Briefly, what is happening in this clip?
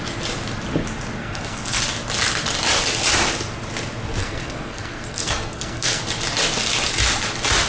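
Foil trading-card pack wrappers crinkling and tearing open, with cards being slid and handled: irregular sharp crinkles and rustles.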